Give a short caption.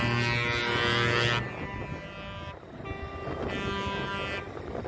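Trucks' air horns blowing.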